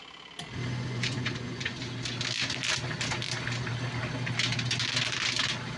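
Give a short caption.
Mini washing machine running a wash: its motor hums and the soapy water and clothes slosh in the tub.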